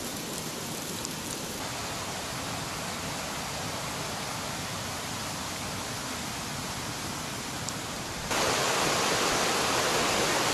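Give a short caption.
White water of a mountain stream rushing over rocks, a steady hiss.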